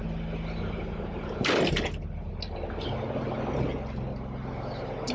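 Car driving on a badly potholed highway: steady engine and road noise, with one loud jolt and rattle about one and a half seconds in as a wheel hits a pothole, and a few lighter knocks after it.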